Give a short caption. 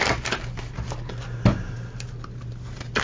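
A deck of oracle cards being shuffled by hand, the cards flicking against each other.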